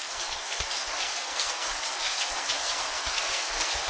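Rain falling, a steady patter of drops that slowly grows louder: a rain-sound layer opening a lofi track.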